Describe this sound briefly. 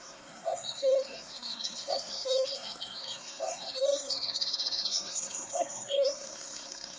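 Birdsong chorus: several small birds singing high trills and quick chirps.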